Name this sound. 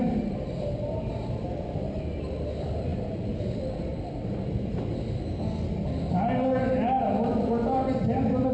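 PA announcer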